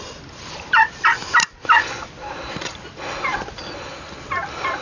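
Four short, pitched animal calls in quick succession about a second in, with one sharp snap among them from steel horse hoof nippers cutting through an overgrown pig hoof.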